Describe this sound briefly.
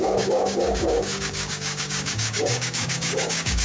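120-grit sandpaper on a large hand sanding block rubbing over cured liquid body filler on a car fender, in steady, rhythmic back-and-forth strokes. The filler is being shaped along the edge of a body line.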